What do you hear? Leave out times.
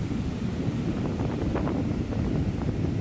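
Ocean surf breaking and washing up the beach, nearly buried under a steady low rumble of wind buffeting the microphone.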